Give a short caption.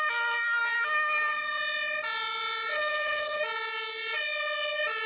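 German fire engine approaching, its vehicle noise slowly growing louder.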